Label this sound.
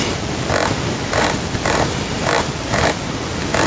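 scroll wheel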